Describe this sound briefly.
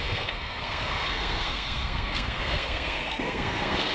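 Wind rushing over the microphone and skate wheels rolling on asphalt during a fast downhill run, a steady rumble and hiss with no break.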